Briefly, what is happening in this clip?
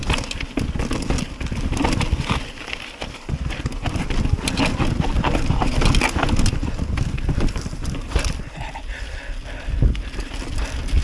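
Mountain bike rattling and knocking over a rough, stony path, with irregular clicks throughout and wind rumbling on the microphone.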